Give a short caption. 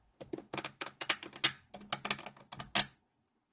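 Small metal magnetic balls clicking as they snap together and apart under the fingers, an irregular patter of sharp clicks.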